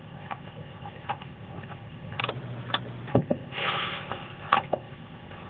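Bearded dragon biting and chewing a piece of carrot taken from the fingers: a few sharp crunching clicks over about three seconds, with a short rustling burst in the middle, over a steady low hum.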